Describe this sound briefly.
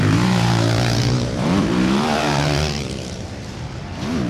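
Motocross bikes' engines revving hard, the pitch climbing and dropping over and over as the riders work the throttle and shift.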